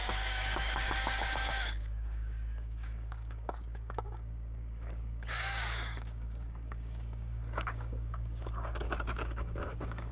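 Power drill running in two bursts, driving screws into wooden boards: a long run of about two and a half seconds at the start, then a short spin-up with a rising whine about five seconds in. Light knocks and clicks of work follow.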